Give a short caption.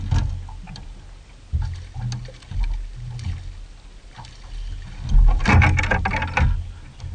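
Water splashing as a landing net is dipped into the lake and a hooked bass is scooped up beside the boat.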